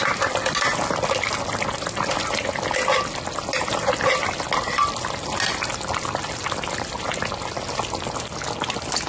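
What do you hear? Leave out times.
A utensil scraping and tapping against a blender jar as thick ground roasted-coconut paste is emptied into a pot of simmering chicken curry.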